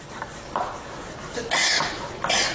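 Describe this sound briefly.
Chalk writing on a blackboard: sharp taps as the chalk meets the board.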